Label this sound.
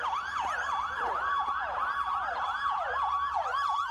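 siren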